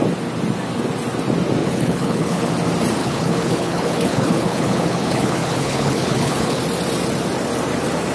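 Steady street noise of traffic: a dense, even hiss with a faint steady hum beneath it.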